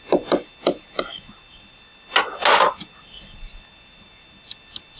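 Light taps of a pen stylus on a tablet while numbers are handwritten, about five quick ticks in the first second or so. A brief louder noise comes about two and a half seconds in, and a few faint clicks near the end as calculator keys are clicked.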